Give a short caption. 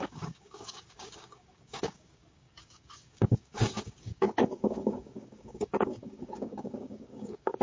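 Hand-tool and handling noises from taking apart a wooden subwoofer cabinet: scattered clicks and knocks as the woofer is lifted out and screws are worked with a screwdriver.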